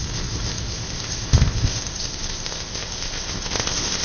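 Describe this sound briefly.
Food sizzling on a grill.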